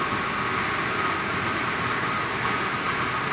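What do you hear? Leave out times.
Packaged steam boiler plant running: a loud, steady machinery noise that holds even throughout, with no knocks or breaks.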